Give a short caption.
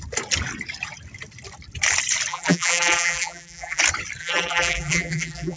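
Sea water lapping and sloshing against the hull of a small outrigger boat in repeated splashy bursts.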